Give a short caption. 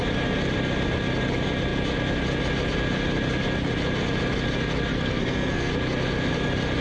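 Quad bike (ATV) engine running at a steady speed while riding, close to the microphone, with an even pitch that does not rise or fall.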